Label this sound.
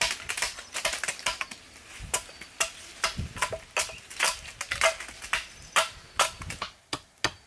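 axe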